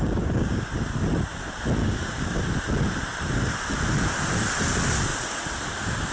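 Surf breaking and whitewater rushing, with heavy, gusty wind buffeting on the microphone. The hiss of the wash swells about two thirds of the way through.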